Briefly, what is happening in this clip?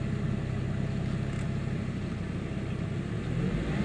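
Audi R8's 5.2-litre V10 started, heard from inside the cabin.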